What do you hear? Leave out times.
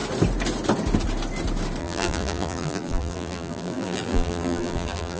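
Racing pigeons cooing in a loft, many birds at once, with a low rumble coming and going and a few sharp clicks.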